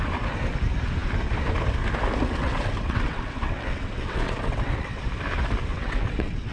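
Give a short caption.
Wind rushing over the microphone of a camera on a mountain bike riding fast downhill, mixed with the tyres rolling over dirt and dry leaves. A steady, loud rumble with irregular crackle and no pauses.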